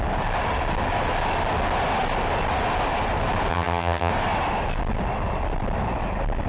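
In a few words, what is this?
freight train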